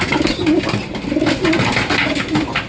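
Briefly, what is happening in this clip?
Racing pigeons cooing in a small loft, several low, wavering coos overlapping one after another. Scattered short taps sound between them.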